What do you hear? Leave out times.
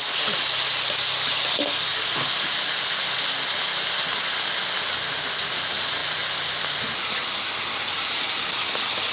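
Goat meat sizzling steadily as it fries in a large metal wok.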